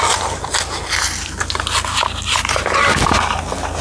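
Light handling noises from unboxing a cleaning kit: soft crinkling of plastic packaging with scattered small clicks and taps, and one soft knock about three seconds in.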